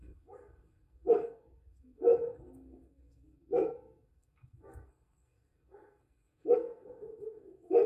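A dog barking, about six single barks at uneven gaps of a second or so.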